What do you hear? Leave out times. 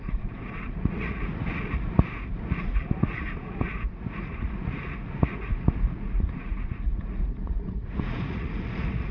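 Horse's hoofbeats on grass, heard from a camera on the rider, with wind rushing over the microphone.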